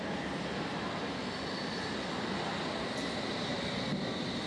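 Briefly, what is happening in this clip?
London Underground S7 Stock train running into the platform, a steady rumble of wheels and motors on the rails.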